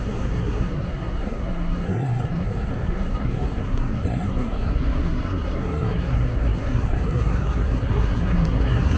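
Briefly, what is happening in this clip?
City street traffic: a steady low rumble of vehicles.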